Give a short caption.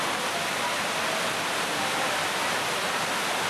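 Heavy rain falling steadily, an even rushing hiss that does not let up.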